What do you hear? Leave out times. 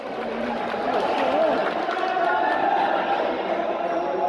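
Indoor basketball game echoing in a large hall: the ball dribbling on the court, sneakers squeaking, and players and spectators shouting throughout.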